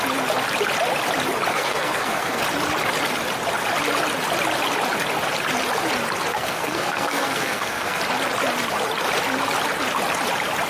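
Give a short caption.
Steady running water, like a stream or trickle: an even rushing hiss with fine dripping ticks through it, and faint short low notes scattered underneath.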